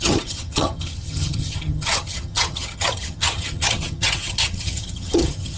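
Scissors snipping through a folded stack of white paper, cutting out paper skirt pieces for a shaman's spirit staff: a quick, irregular run of short snips, closest together in the middle, the loudest near the end.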